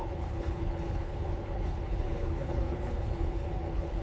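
2006 Chevrolet Impala engine idling steadily, a low rumble with a faint steady hum, while its freshly replaced power steering system is being bled and the fluid warms up.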